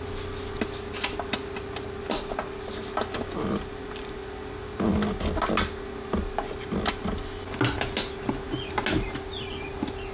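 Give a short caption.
Hand tools working at the screws of a golf cart's air box: irregular clicks and knocks, some in quick clusters, over a steady hum.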